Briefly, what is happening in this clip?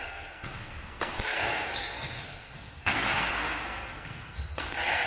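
Squash rally.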